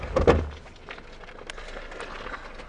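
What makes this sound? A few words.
thump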